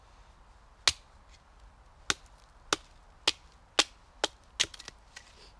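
Hultafors bushcraft axe chopping dead wood into kindling: seven sharp chops, one on its own about half a second in, then six in quick succession about half a second apart.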